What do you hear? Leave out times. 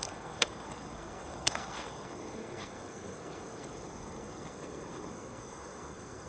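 Steady high-pitched insect chorus throughout.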